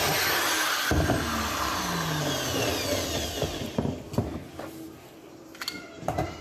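A power tool starts abruptly and runs loud with a harsh whirring noise, then its pitch falls away as it winds down over a few seconds. A few separate knocks follow near the end.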